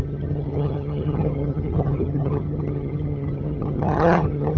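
Kawasaki sport motorcycle engine running at low speed, a steady low rumble. A short voice cuts in about four seconds in.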